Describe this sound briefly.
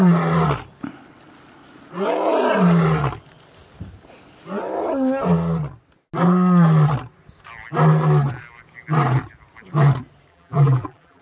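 Male lion roaring.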